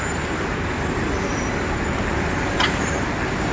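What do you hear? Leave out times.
Dockside ambience beside a berthed passenger ship.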